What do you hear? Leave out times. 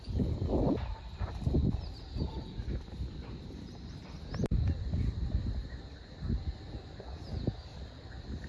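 Outdoor ambience.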